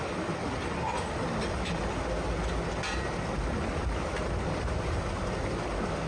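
Steady outdoor background noise with a few faint, short ticks.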